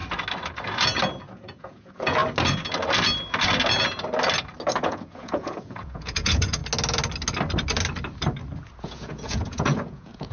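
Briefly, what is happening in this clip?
Hand ratchet winch (come-along) cranked in repeated strokes, its pawl clicking and rasping with metal scraping, as it drags a heavy aluminium longline reel up into a pickup bed.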